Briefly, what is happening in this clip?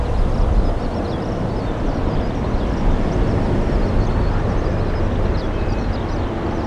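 Distant jet airliner, an Airbus A320neo on final approach, giving a steady low rumble with a faint hum, mixed with gusts of wind on the microphone and many short high chirps.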